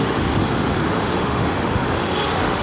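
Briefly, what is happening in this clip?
Surf breaking and washing up a sandy beach, a steady rushing noise, with wind buffeting the microphone.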